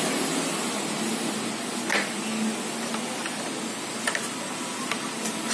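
A 10 mm combination wrench tightening the nut on a car battery's negative terminal clamp: a few sharp metallic clicks of the wrench on the terminal, the loudest about one and a half seconds in and several lighter ones near the end.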